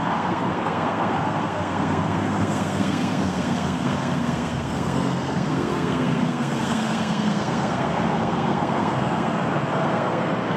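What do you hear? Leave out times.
An aircraft tow tractor's engine running steadily as it pulls an Airbus A330-900 along the taxiway, under a continuous wash of airport noise.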